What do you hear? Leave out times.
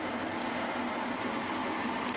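Electric forge blower running steadily, pushing air into a freshly lit coal forge fire.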